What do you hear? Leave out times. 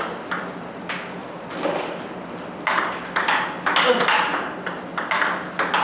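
Table tennis balls being hit by paddles and bouncing on the table in a multiball drill.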